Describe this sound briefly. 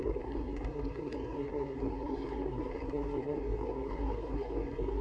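Steady riding noise from a camera moving along a paved bike lane: wind buffeting the microphone, with a constant low hum underneath.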